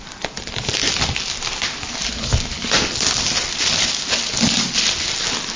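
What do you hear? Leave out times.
Plastic shrink-wrap being torn and crumpled off a new book.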